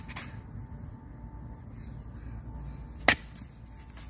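A single sharp knock about three seconds in: a coconut striking a rock, the shell not yet cracked open.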